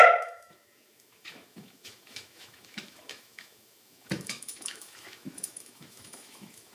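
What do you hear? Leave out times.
A dog barking in play over a rope toy.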